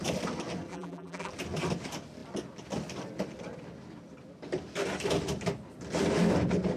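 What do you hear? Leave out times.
Coiled corrugated plastic grey waste hose being crammed into a caravan front locker: irregular rustling, scraping and knocking of plastic on plastic.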